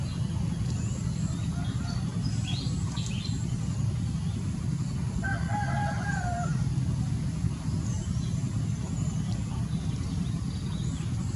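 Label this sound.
rooster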